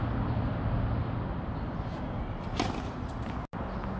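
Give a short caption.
Two tennis serves.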